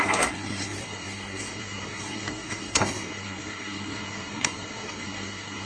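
A few scattered light metallic clicks and clinks, the sharpest near the start and about two and a half seconds in, as a motorcycle rear wheel with its brake disc and caliper is worked into place in the swingarm, over a steady low hum.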